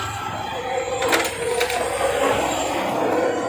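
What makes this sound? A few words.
metal part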